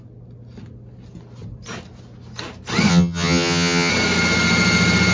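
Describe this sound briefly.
Cordless drill driving a long bit through a plywood template into a fiberglass boat transom to bore motor-bracket bolt holes.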